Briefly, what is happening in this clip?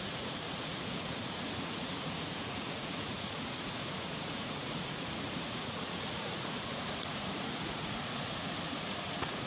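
A chorus of insects holding one steady high-pitched drone, over a soft hiss.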